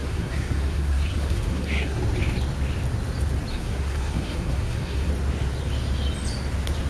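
Small birds, European starlings and house sparrows, giving short scattered chirps and harsh calls while feeding, over a steady low rumble.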